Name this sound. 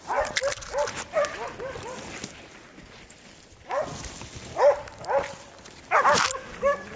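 dog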